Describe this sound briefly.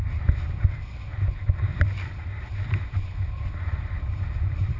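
Wind buffeting the microphone and water rushing and splashing as a kiteboard skims across the sea.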